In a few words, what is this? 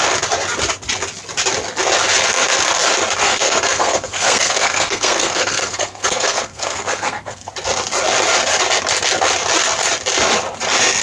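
balloons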